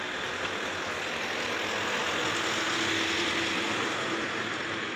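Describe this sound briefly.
A motor vehicle passing on the road.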